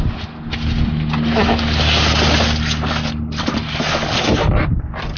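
Rustling and scraping of packaging as a cardboard TV box is slid off the styrofoam end caps and plastic-wrapped TV, in two stretches of rustle with a few light knocks between.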